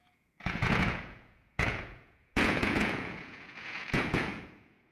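Fireworks bursting: about seven loud sudden bangs in quick, uneven succession, starting about half a second in, each fading away over a moment before the next.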